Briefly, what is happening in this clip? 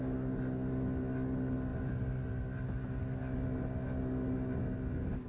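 Small scooter engine running at a steady low cruising speed, heard from the rider's seat as an even drone.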